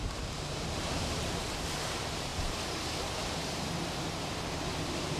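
Tropical-storm wind and heavy rain: a steady hiss of driving rain and gusting wind, with a low rumble of wind buffeting the microphone.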